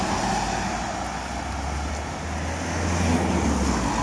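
Road traffic noise from a vehicle passing on the road alongside, growing louder to a peak about three seconds in.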